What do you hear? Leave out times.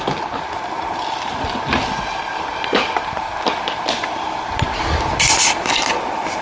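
Mountain bikes riding past on the dirt course: scattered clicks, crunches and scrapes from tyres and drivetrains.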